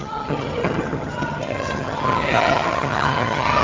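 Several voices shouting and calling out around a cage fight, getting louder and busier about halfway through, over a few dull thuds of strikes and footwork on the mat.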